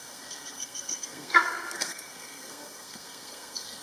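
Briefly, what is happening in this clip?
Forest ambience with birds calling and chirping.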